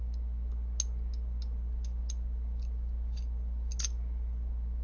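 Light clicks and taps of a Twosun TS138 pocket knife's parts being handled as the unscrewed handle is worked apart. Two sharper clicks come about a second in and about four seconds in.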